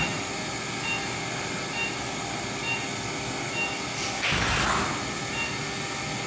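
Steady quiet room background with faint short high beeps recurring about once a second, broken by a single loud rustling swish lasting about half a second, about four seconds in.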